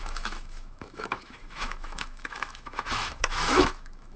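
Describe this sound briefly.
Packaging being torn and crinkled as the box holding a Panini Flawless aluminium briefcase is opened, in irregular scratchy bursts with scattered sharp clicks and knocks.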